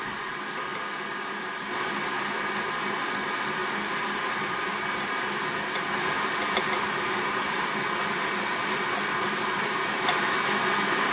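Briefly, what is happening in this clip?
Electric stand mixer running steadily, its motor whining as the beater turns through cheesecake batter in a metal bowl while flour is being beaten in.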